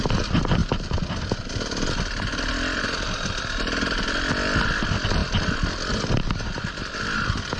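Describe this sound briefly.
Enduro motorcycle engine revving up and down as it rides a rough forest trail, with frequent short knocks and clatter.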